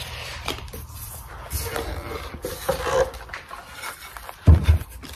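Ebony and mahogany chair being flipped over and handled on a workbench: light wooden knocks and rustling, with one loud thump near the end as it comes down on the bench.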